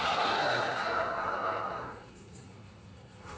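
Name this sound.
sigh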